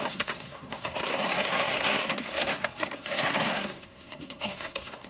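A metal chain rattling and clinking as it is looped through a pair of door handles, with a short lull about three and a half seconds in.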